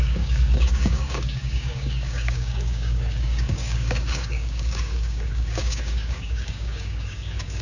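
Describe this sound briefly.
Baby Brazilian short-tailed opossums scurrying in wood-shaving bedding and over a wooden hide and cardboard tubes: scattered light scratches, taps and rustles.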